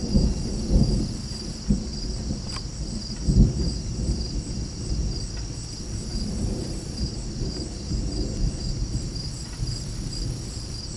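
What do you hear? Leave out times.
Crickets chirping in a steady, evenly pulsing trill.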